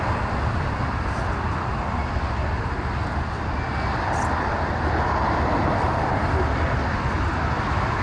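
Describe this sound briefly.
Airbus A380 jet engines running at taxi power: a steady, even rushing noise with a low rumble beneath it, holding level throughout.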